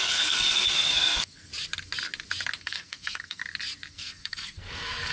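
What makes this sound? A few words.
pressure washer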